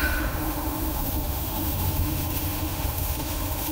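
Raw steaks sizzling on the hot grate of a charcoal grill as they are laid down over the coals: a steady low hiss.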